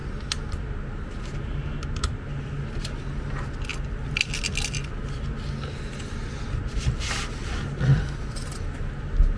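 Plastic clicks, taps and scrapes as the shell and button keypad of an electric medical bed's wired hand remote are handled and fitted back together, with a flurry of clicks midway and a dull knock near the end.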